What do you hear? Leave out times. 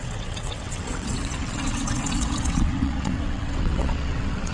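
Thin stream of water from a street drinking fountain's tap trickling into a plastic sports bottle as it fills, over a low steady rumble.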